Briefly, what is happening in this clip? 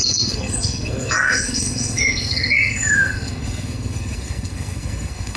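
Small birds chirping in quick trilled bursts.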